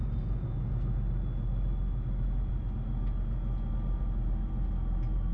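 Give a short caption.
Freightliner Classic XL semi truck's Detroit Diesel 12.7 engine running steadily under way, heard from inside the cab.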